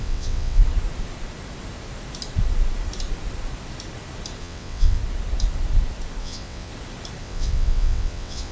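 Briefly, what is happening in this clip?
Computer mouse clicking: about twenty single, sharp clicks at irregular intervals.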